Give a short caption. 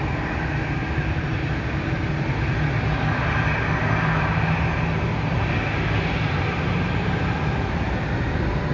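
An Airbus A320's jet engines at taxi power.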